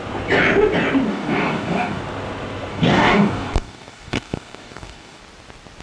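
A man clearing his throat and coughing, then a few sharp clicks as the sound cuts away, leaving only a faint steady hiss.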